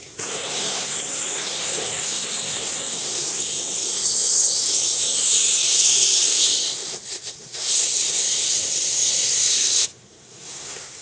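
Aerosol can of throttle body cleaner hissing as it is sprayed through its straw into a tied plastic bag of trapped wasps. It gives one long burst of about seven seconds, breaks briefly, then gives a shorter burst that cuts off suddenly.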